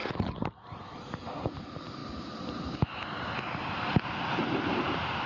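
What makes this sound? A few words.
water slide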